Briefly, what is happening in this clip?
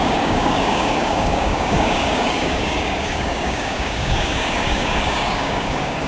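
Road traffic passing on a wet road, several vehicles swelling up and fading away one after another over a steady rushing hiss.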